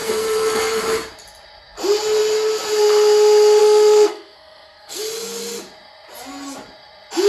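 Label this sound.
RC excavator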